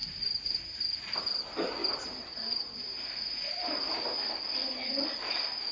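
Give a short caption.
Crickets chirping in a steady, fast-pulsing high trill, with faint voices in the background.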